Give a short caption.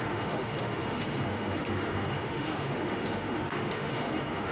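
Eating by hand from a steel plate: fingers squishing and mixing rice with crunchy chanachur.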